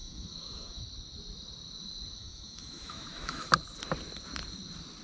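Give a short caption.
Crickets singing in a steady, continuous trill.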